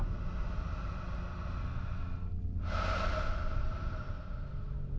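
A low, steady rumbling drone with a breathy whoosh that swells up suddenly about three seconds in and then slowly fades.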